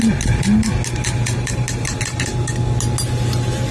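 A metal teaspoon stirring coffee in a ceramic mug, clinking against the sides about five times a second, until the stirring stops a little after three seconds.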